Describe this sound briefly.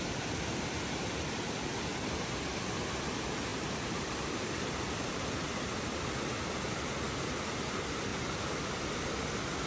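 Steady rushing noise at an even level.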